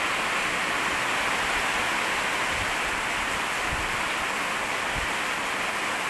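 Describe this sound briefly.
Heavy rain pouring steadily onto a concrete courtyard and roofs, an even, unbroken hiss of downpour.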